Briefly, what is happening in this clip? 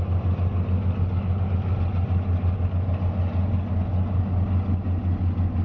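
The twin Allison V-1710 V12 engines of a Lockheed P-38 Lightning running at low power while it taxis. The sound is a steady, loud low drone with a fast, even pulse.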